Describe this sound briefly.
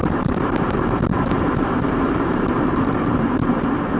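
A car driving.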